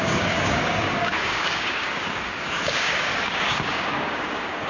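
Ice hockey play: skate blades scraping and carving the ice, with scattered sharp clacks of sticks and puck, and a louder crack about four seconds in.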